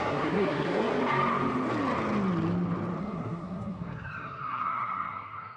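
Car engine running hard, its pitch dropping about one and a half seconds in, then tires squealing for the last two seconds as the sound fades out.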